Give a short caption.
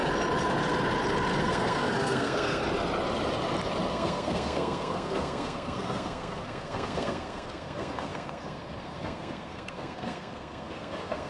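A tram car passing close and running away along the track: the whine of its motors and the rumble of its wheels on the rails.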